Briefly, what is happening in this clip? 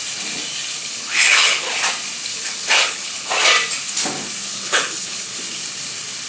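Chopped onions sizzling in hot oil in an aluminium kadai, a steady hiss.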